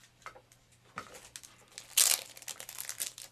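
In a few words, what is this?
plastic sleeves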